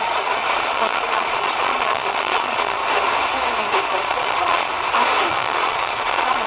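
Tecsun PL-330 shortwave radio playing a weak, distant AM broadcast: a faint signal buried in steady hiss and static, with the sound cut off above the upper treble like a narrow radio channel.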